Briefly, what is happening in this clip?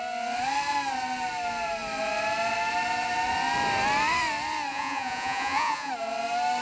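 Whine of a 3.5-inch FPV quadcopter's Emax 2004 3000 kV brushless motors and propellers, its pitch rising and falling constantly with the throttle.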